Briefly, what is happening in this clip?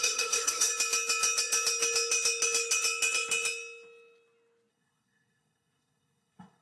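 Large camp bell hung in a wooden frame, rung by hand as the reveille wake-up signal.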